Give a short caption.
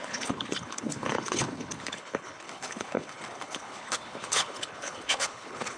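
River water splashing and lapping around a drifting boat, with scattered small knocks and clicks.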